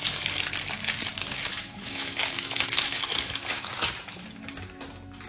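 Plastic ink bottle crinkling and crackling as it is handled and tipped into the printer's black ink tank. The clicks come thick and fast and ease off about four seconds in.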